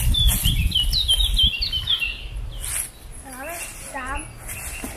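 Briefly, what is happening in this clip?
Woodland songbirds singing, with several short, quick descending trilled phrases, over a steady low rumble.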